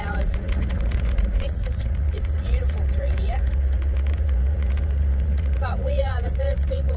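Four-wheel drive driving along a dirt track: a steady, loud low rumble of engine and tyres.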